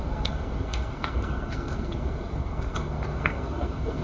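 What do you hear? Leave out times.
Peanut shells cracking open between the fingers: faint, scattered crisp snaps.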